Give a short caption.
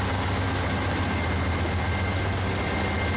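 Norfolk Southern freight train passing close by.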